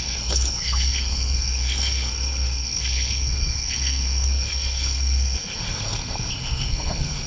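Crickets chirring steadily in a high, continuous trill, with a low rumble underneath that stops about five and a half seconds in.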